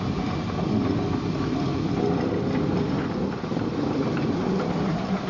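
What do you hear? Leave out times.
Shay geared steam locomotive working slowly up to and past the listener. A steady high hiss is heard first.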